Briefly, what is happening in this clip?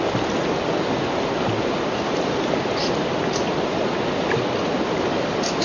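Fast-flowing river rushing steadily.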